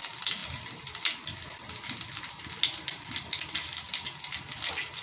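Chopped onion sizzling in a little hot oil in a pot: a steady crackling hiss with scattered small pops.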